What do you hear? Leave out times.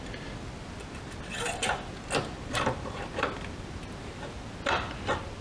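Light metal clicks and clinks as a milling machine's knee crank handle and its spring are fitted onto the drive shaft of the power feed: about nine short taps, in two loose groups, after a quiet start.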